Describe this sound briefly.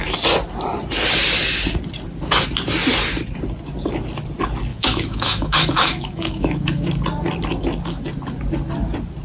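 Chewing and mouth sounds of someone eating rice and curry by hand, with irregular crunches, smacks and short clicks throughout.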